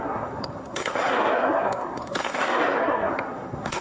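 Three shots from a Double Star 9mm AR-15 pistol, about a second and a half apart, each followed by a long rolling echo.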